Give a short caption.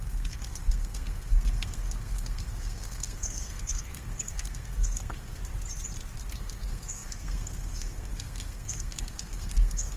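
Rain during a thunderstorm: a crackling patter of many scattered drop taps over a low, uneven rumble.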